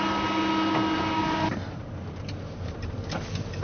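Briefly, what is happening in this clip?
A steady mechanical hum with several held tones swells slightly.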